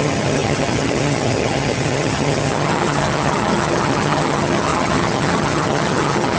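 Steady rush of a small river cascade, getting louder and fuller about three seconds in.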